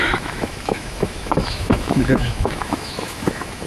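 Irregular footsteps, sharp scuffs and knocks coming unevenly, a few to the second.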